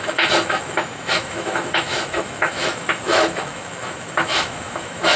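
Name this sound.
writing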